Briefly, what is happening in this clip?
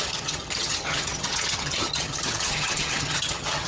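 Plastic potato-chip packets crinkling and rustling as they are handled, with crunching of chips being eaten.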